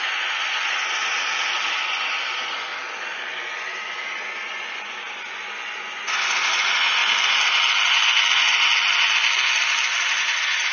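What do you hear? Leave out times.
H0-scale model of a Bombardier Blue Tiger 2 diesel locomotive running on its layout track.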